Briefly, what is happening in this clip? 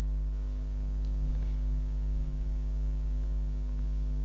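Steady electrical mains hum, a low buzz with a stack of overtones, picked up in the recording.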